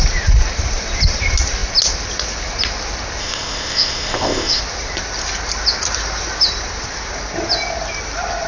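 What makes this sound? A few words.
birds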